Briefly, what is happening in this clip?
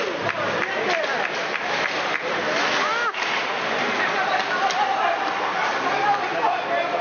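Ice hockey play heard from the stands of an indoor rink: a steady mix of spectators' chatter and shouts in the echoing hall, broken by scattered sharp knocks of sticks, puck and boards.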